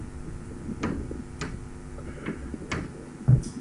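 A few faint, unevenly spaced clicks and taps over a steady low hum.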